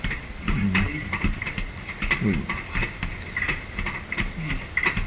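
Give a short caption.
Fists repeatedly punching a hanging heavy bag.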